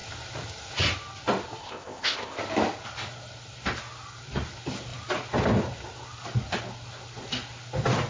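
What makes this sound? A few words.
frying oil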